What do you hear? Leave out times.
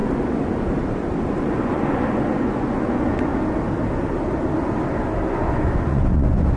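Steady distant engine rumble outdoors, easing off slowly.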